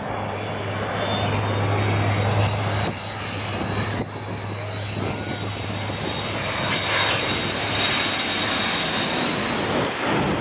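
Jet airliner on low final approach flying directly overhead. A high, steady turbine whine sits over a broad rush of jet engine noise, both growing louder as the aircraft closes in, and they are loudest as it passes above near the end.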